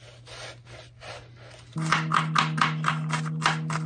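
A chef's knife cutting an onion on a plastic cutting board: soft, slow slicing strokes at first, then about halfway through quick, sharp chops, about four a second, as the onion is diced. A steady low hum comes in with the chopping.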